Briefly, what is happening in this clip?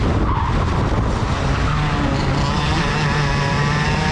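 IAME KA100 100cc two-stroke kart engine on track, heard from a camera mounted on the chassis. The revs climb steadily on the straights.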